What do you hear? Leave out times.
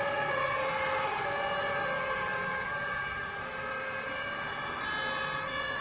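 Several emergency-vehicle two-tone sirens (German Martinshorn) sounding at once, their alternating high and low tones overlapping out of step.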